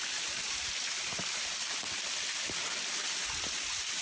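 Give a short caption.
Low-flow waterfall of about six to seven metres, thin streams trickling and splashing down a stepped rock face, giving a steady hiss of falling water.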